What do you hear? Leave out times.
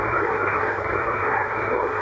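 Single-sideband receive audio from an Icom IC-7200 transceiver on 20 metres: a band-limited hiss with a weak, barely readable voice buried in it, the distant station answering through noise and splatter. A steady low hum runs underneath.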